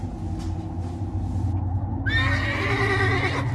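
A horse whinnies once, a high wavering call starting about two seconds in, over a low steady hum.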